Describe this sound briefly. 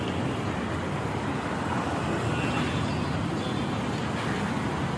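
Steady background din of a busy metro station, an even rumble and hiss with no distinct events.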